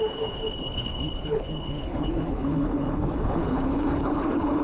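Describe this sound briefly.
Road and vehicle noise over a heavy low rumble.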